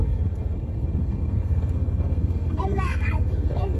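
Steady low rumble of a farm vehicle running, with wind on the microphone. Short voice-like calls that rise and fall come right at the start and again about three seconds in.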